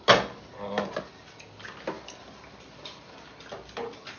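Wooden spoon stirring heavy cream in a stainless steel sauté pan, scraping the bottom and tapping against the pan, with one sharp knock just after the start and scattered lighter taps after it.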